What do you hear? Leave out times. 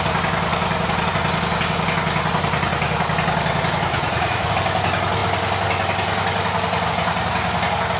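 A 2014 Harley-Davidson Heritage Softail Classic's air-cooled Twin Cam V-twin idles steadily through aftermarket exhaust pipes.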